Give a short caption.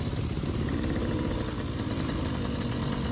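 Motocross dirt bike engine running steadily under throttle, heard close up from on board the bike.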